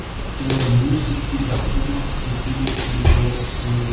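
Computer mouse clicks: a single click about a second in, then a few more in quick succession near the end, over a faint low hum.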